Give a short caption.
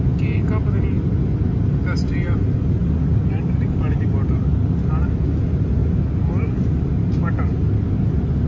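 Steady low rumble of an airliner cabin in flight.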